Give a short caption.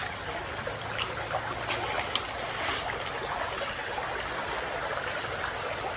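Tropical forest ambience: a steady high insect drone over a constant background hiss.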